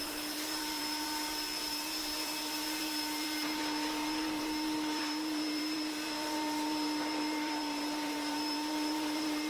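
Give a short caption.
Pressure washer running steadily, its motor and pump holding one even pitched hum under the loud hiss of the spray on a concrete garage floor.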